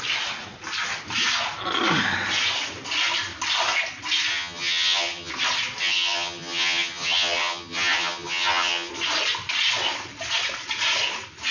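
Cow being milked by hand: jets of milk squirting into a metal pail in a steady rhythm, about two squirts a second, each one a short hiss.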